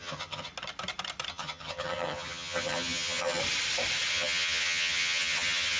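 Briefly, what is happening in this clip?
A wire whisk beating batter in a glass measuring jug, quick rapid clinks against the glass.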